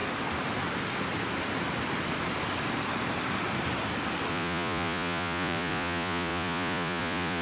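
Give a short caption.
Waterfall, a steady rush of falling water.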